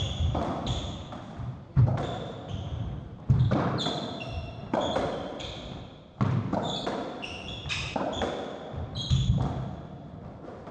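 Racketball rally on a squash court: the ball is struck and smacks off the walls about every second and a half, each hit echoing in the enclosed court. Short high squeaks of court shoes on the wooden floor come between the shots.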